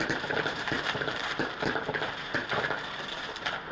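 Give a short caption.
New Year's Eve fireworks and firecrackers going off all around.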